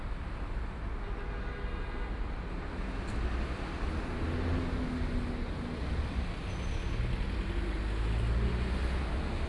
South Zhongshan Road, Shanghai - walking on the Road
Walking beside the road, The sound of the crowd on the street, Traffic Sound, Unloading sound, Binaural recording, Zoom H6+ Soundman OKM II
Shanghai, China, 3 December 2013, ~18:00